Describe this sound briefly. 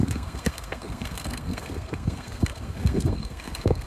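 Wind gusting on the microphone, heard as an uneven low rumble, with the rattle of a toddler's plastic ride-on toy rolling over a concrete footpath and scattered clicks.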